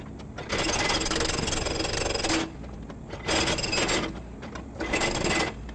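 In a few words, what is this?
hydraulic breaker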